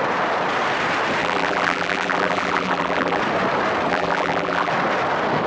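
B&M hypercoaster train running at speed: a steady rush of wind on the microphone mixed with the rumble of the train's wheels on the steel track.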